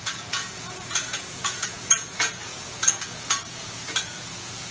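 Metal spatulas scraping and clacking on a flat-top griddle while a stir-fry sizzles, the strokes coming irregularly about once or twice a second over a steady low hum.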